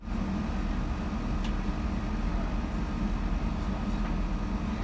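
Steady low rumble inside the passenger saloon of a Chiltern Railways diesel multiple unit, with no announcement playing. The sound cuts out for a split second right at the start.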